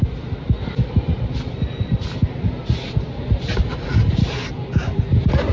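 Irregular low thumps and bumps several times a second, with soft rustling: handling noise from a handheld camera carried at a walk.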